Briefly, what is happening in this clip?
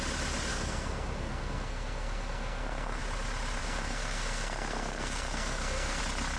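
Piper PA-18 Super Cub floatplane's engine and propeller running at low taxi power, the pitch stepping up and down a few times as the throttle is worked.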